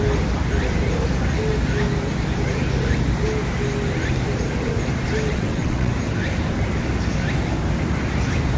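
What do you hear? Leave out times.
Outdoor background ambience.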